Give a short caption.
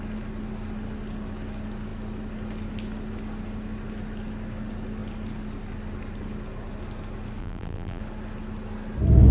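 A steady low hum with a light patter of wet sleet or rain.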